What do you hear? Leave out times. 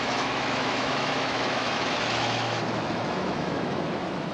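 City street traffic: cars running past in a steady wash of noise.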